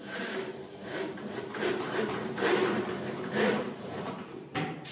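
Cordless drill driving screws into the wooden side of a kitchen wall cabinet to fix a gas-strut bracket. The motor whirs in several surges as the screws bite into the wood, and it stops shortly before the end.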